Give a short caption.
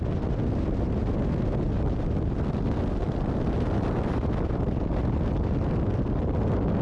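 Freefall wind blasting across a skydiver's camera microphone: a loud, steady, unbroken rush.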